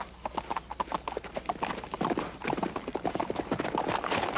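A horse's hooves clip-clopping as a rider approaches, the hoofbeats growing louder from about halfway through.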